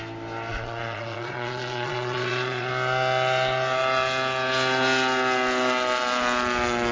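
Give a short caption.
The 50cc engine and propeller of a large-scale Extreme Flight Extra 300 model plane running in flight.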